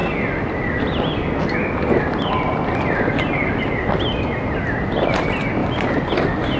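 Birds chirping over and over in short gliding calls, with footsteps tapping on a stone-paved path and a steady background hiss.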